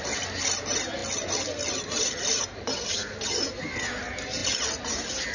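A knife blade rasped back and forth on a wet sharpening stone, in quick even strokes about three a second.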